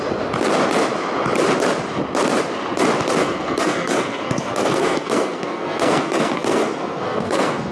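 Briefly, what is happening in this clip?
Fireworks display.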